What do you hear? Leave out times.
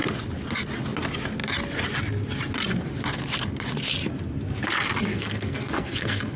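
Old card-mounted photographs being flipped through by hand: stiff card stock sliding and scraping against the neighbouring cards in short, irregular rustles.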